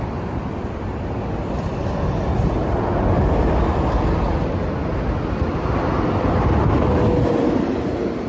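Kawasaki KLX230S's air-cooled single-cylinder four-stroke engine running, getting louder twice, about three and a half seconds in and again around six and a half to seven and a half seconds in.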